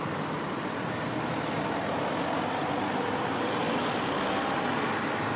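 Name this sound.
road traffic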